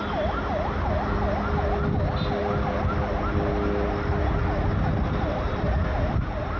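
A siren wailing rapidly up and down, about two cycles a second, fading out near the end, over a low rumble and steady humming tones.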